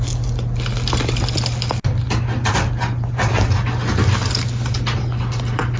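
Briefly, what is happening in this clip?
Kittens playing: light pattering, scratching and rustling of paws and bodies on surfaces.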